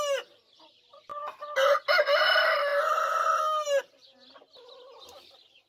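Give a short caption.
Rooster crowing over and over.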